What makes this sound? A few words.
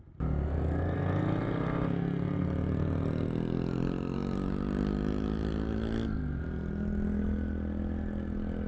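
motorcycle engine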